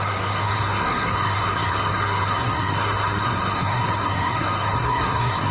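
Bench drill press motor running steadily with a low hum and a thin steady whine while its twist bit drills into an aluminium router insert plate.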